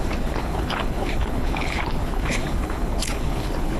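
Close-miked chewing of a mouthful of chicken and cheese enchiladas, a steady run of small wet mouth clicks and squishes. A sharper click comes about three seconds in as the fork goes back to the plate.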